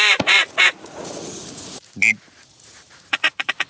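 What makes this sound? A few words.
duck call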